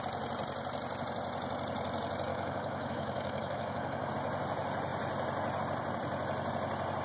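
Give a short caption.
Farmall M tractor's four-cylinder engine running steadily at low speed as the loader tractor drives slowly.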